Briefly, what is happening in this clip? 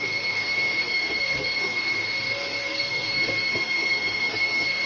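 KitchenAid stand mixer's motor running steadily with a high whine, driving its meat-grinder attachment as it pushes sausage meat into a casing.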